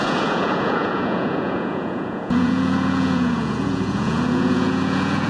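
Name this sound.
rocket launcher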